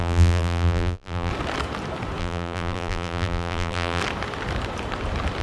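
Steady rain falling on flooded street water, an even hiss full of small drop ticks. Before a cut about a second in, wind rumbles on the microphone as well.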